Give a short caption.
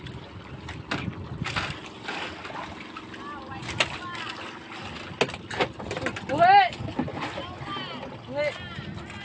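Wind buffeting the microphone and water slapping against the hull of a small wooden outrigger fishing boat at sea, in uneven gusts.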